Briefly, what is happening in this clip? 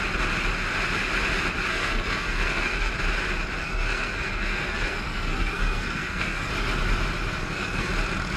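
Riding a motorcycle at steady highway speed: wind rushes over the camera microphone over the bike's engine running evenly.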